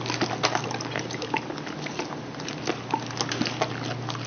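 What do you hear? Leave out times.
Dogs, a Shetland sheepdog among them, chewing food scraps and moving about on a hardwood floor: scattered small clicks over a low steady hum.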